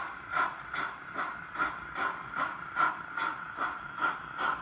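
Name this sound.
model locomotive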